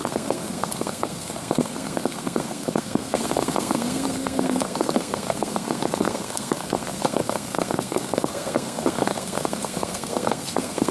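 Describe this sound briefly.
Steady rain, with dense, irregular drops ticking sharply on hard surfaces close by.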